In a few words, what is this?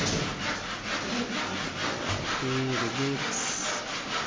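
hand tool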